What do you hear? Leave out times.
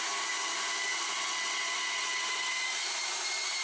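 Portable band saw running steadily as its blade cuts through a rusty 11-gauge steel plate: a steady high-pitched whine over a hiss.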